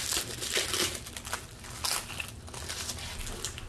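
Packaging crinkling and rustling in the hands as it is unwrapped, with a few sharp crackles in the first two seconds and fainter rustling after.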